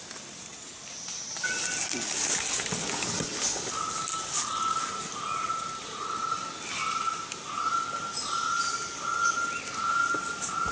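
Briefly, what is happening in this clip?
Crackling and rustling of dry leaves and twigs, with sharp knocks and snaps, as a man crouched on the forest floor works sticks by hand to set a squirrel trap.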